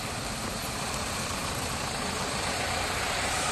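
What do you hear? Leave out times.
Steady road traffic and engine noise.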